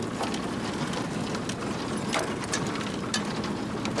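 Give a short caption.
Hagedorn Wisent potato harvester running, its rod chains and sorting table rattling steadily, with many small clicks and knocks of potatoes tumbling over the rods above a faint steady low drone.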